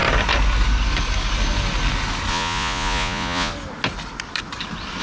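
Hard plastic clicks and taps from a knapsack sprayer's lance and nozzle parts being handled, with one sharp click about four seconds in and a few lighter ones after it. A low rumble fades away during the first few seconds.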